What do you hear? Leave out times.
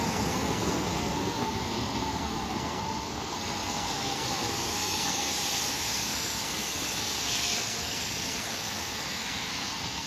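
Tram and road traffic passing on rain-soaked streets: a steady hiss of wheels and tyres through water.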